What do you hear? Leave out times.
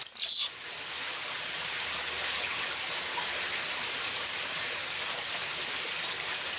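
Carolina chickadees calling.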